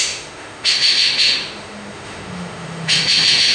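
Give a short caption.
Cucak jenggot (grey-cheeked bulbul) calling in bursts of fast, repeated high chattering notes, the 'ngepik' call. Short bursts come with pauses between them.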